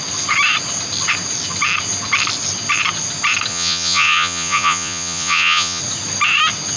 Ubud, Bali, Indonesia - Night frogs and crickets